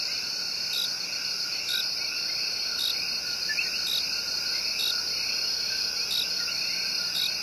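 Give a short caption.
Rainforest night-chorus ambience: many coquí frogs calling over a steady high-pitched insect buzz.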